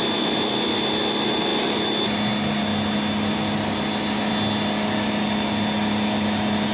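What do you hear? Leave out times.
Electric pressure washer running steadily, a motor-and-pump hum with a high whine under the hiss of the water jet spraying on a pebble-stone floor.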